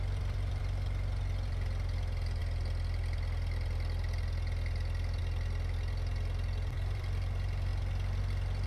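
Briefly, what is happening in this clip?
Ford 8N tractor's four-cylinder flathead engine running at a steady idle.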